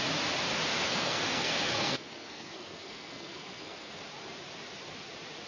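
Waterfall rushing, a steady hiss of falling water that drops suddenly to a softer rush about one and a half seconds in.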